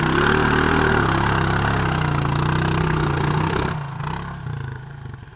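ATV engine revving hard under load as the quad ploughs through a muddy creek crossing, its pitch rising and falling, with a heavy rush of splashing water and mud. The noise drops off sharply about three and a half seconds in, leaving the engine running more quietly.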